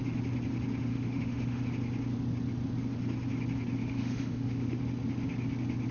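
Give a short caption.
Red coloured pencil scratching on drawing paper in quick, short back-and-forth strokes, with a steady low hum underneath.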